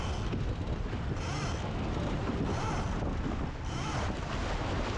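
Loud wind buffeting the microphone on a sportsboat under sail. Water rushes along the hull beneath it, and a hiss surges about once a second as the boat runs through the chop.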